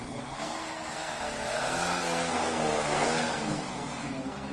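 The Desert Aircraft DA-200 two-stroke petrol engine of a large-scale CARF Extra 330 SC model aerobatic plane, running under changing throttle, its pitch bending up and down. It grows louder to a peak about three seconds in, then eases off.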